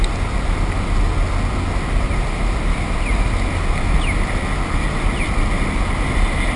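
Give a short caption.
Steady wind and water noise around a fishing kayak, with wind rushing over the microphone.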